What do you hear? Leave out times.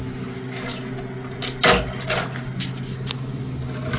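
Plastic parts of a toilet fill valve clicking and knocking as they are handled inside the tank.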